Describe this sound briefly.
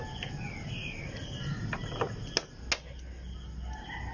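Steady cricket chirping.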